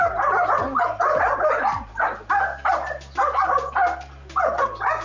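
Several dogs barking rapidly and almost without pause, excited at feeding time.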